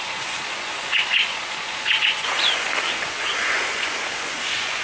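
Birds calling: short, sharp chirps, some in quick pairs, about one every second, with a couple of down-slurred notes near the middle.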